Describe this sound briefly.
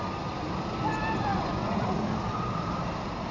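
Outdoor theme-park background noise: a steady rumbling din with faint distant voices.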